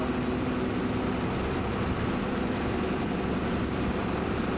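Steady engine and road noise of a moving vehicle, heard while riding in it. A low steady hum runs through the first second and a half, then fades.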